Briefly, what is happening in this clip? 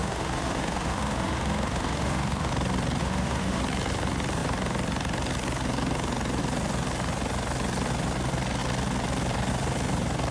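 Bell 430 twin-turbine helicopter running on the helipad with its rotor turning before lift-off: a steady, loud, rapid beat of the rotor blades over a broad rush, with a thin high turbine whine above.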